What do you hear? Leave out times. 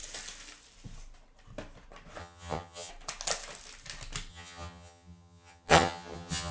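Plastic shrink-wrap being crinkled and torn off a trading-card box.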